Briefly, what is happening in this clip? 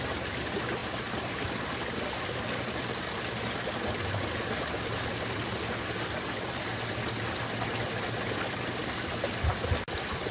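Running water trickling steadily into a garden pond, with a few brief low thumps.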